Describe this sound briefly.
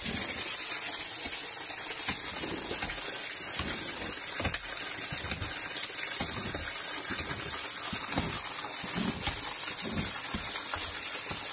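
Steady rush of running water.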